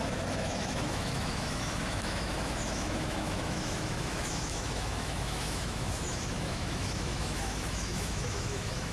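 Outdoor ambience: a steady background hiss and low hum, with short high bird chirps repeating every second or two.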